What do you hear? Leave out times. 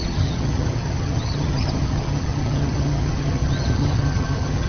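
Outdoor ambience: a steady low rumble and a high hiss.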